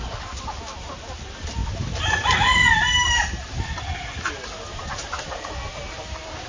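A rooster crows once, a pitched call of about a second and a half starting a little over one and a half seconds in. Hens cluck more quietly around it.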